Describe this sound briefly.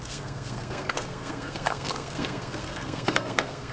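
Hot oil bubbling and sizzling in a deep fryer, with a steady low hum.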